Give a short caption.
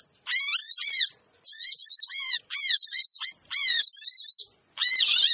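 Olive-backed sunbirds (sogon) chirping and twittering in rapid, high-pitched phrases with short breaks, a busy, noisy bird-lure call recording.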